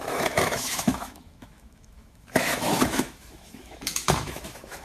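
Utility knife slicing along the packing tape of a cardboard box, a scraping rasp for about a second and a half, then the cardboard flaps pulled open with more scraping and a few sharp knocks.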